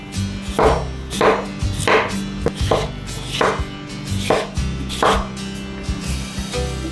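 Ceramic kitchen knife dicing a peeled potato on a wooden cutting board: a series of sharp knife strokes against the board, roughly one every half-second to second, unevenly spaced.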